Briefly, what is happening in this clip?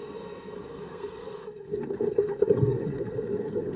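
Scuba diver breathing through a regulator underwater, slow and even: a bubbling rush on each exhale alternating with a thin hiss on each inhale, four exhales and three inhales.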